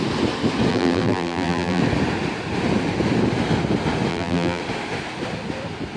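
Small ocean waves breaking and washing up the shore, a steady rushing hiss, with wind buffeting the microphone.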